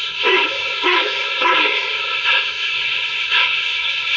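Three short toots of a narrow-gauge steam locomotive's chime whistle, each a chord of several notes, about half a second apart. Several fainter, shorter bursts follow and fade away, over a steady hiss.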